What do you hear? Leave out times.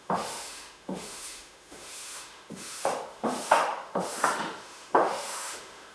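Hand wiping a self-adhesive peel-and-stick backdrop sheet flat onto a hardboard backboard.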